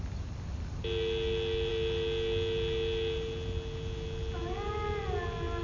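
A telephone dial tone, the steady pair of tones near 350 and 440 Hz, comes on suddenly about half a second in and keeps going. Near the end a cat gives one long meow that rises and then falls in pitch.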